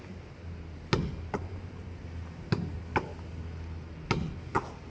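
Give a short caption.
A netball being thrown against a wall and caught over and over.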